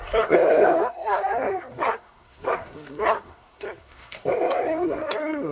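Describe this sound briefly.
A yard of Alaskan sled dogs (huskies) barking and yipping excitedly, many short overlapping calls from several dogs at once.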